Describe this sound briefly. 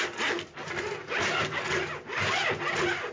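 Coiled steel cable of a handheld drain auger being twisted and worked back and forth down a blocked basin drain, rasping and scraping against the plug hole and pipe in a continuous, uneven grind with brief breaks.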